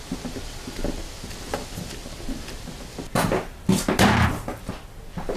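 Raw lamb carcass halves dropped onto a wooden board on a wooden table: a few heavy, wet thuds about three and a half seconds in, the loudest one about half a second later.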